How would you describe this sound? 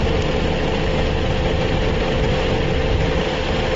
Sound effects > Other mechanisms, engines, machines
clip auto (19)
Description (Car) "Car Idling: whirring fans, moving pistons, steady but faint exhaust hum. Close-range audio captured from multiple perspectives (front, back, sides) to ensure clarity. Recorded with a OnePlus Nord 3 in a residential driveway in Klaukkala. The car recorded was a Toyota Avensis 2010."